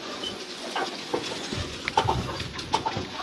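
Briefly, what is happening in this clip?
Loaded camel cart rolling over a dirt track.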